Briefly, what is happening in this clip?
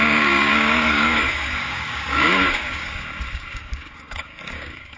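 Motocross dirt bike engine revving hard and backing off again and again as it is ridden around the track, heard close up from the rider's helmet.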